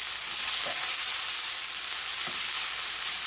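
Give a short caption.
Rib steak searing in a hot cast-iron skillet with sliced garlic, a steady sizzle. A few light knocks come from the garlic and meat being moved in the pan.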